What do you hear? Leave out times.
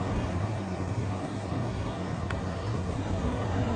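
Steady outdoor background rumble and hiss, even throughout.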